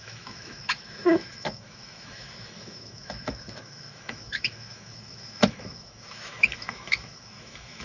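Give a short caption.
A steady high trill of crickets, with scattered clicks, taps and short squeaks as wet window-tint film is handled and pressed against the truck's door glass.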